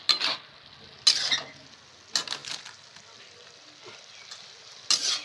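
A metal spatula stirs cauliflower, potato and capsicum in a steel kadai, scraping and clattering against the pan in four sharp strokes. Between the strokes the vegetables sizzle steadily as they fry in oil.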